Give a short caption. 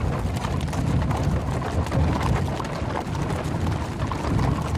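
Low steady rumble with scattered faint clicks and creaks, as of a wooden carriage rolling along, heard from inside the cab.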